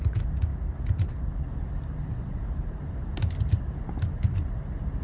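Computer keyboard typing, in two short runs of keystrokes: one at the start and another about three and a half seconds in, over a low steady hum.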